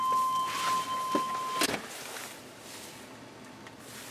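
Getting into a Chevrolet pickup cab: a steady high warning tone from the truck sounds while the door is open, and knocks and a door slam about one and a half seconds in cut the tone off. The outside noise is muffled from then on.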